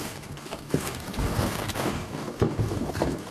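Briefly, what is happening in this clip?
Plastic wrapping crinkling and a foam packing end cap creaking as a boxed food dehydrator is handled and unwrapped, with scattered knocks.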